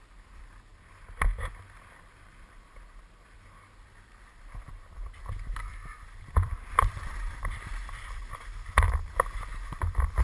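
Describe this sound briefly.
Skis sliding and scraping down a snowy chute, with wind rumbling on the body-mounted camera's microphone.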